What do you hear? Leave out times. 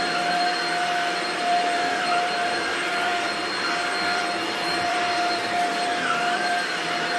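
Shark Rocket DuoClean stick vacuum running steadily over carpet, a constant high whine over a rushing airflow hiss.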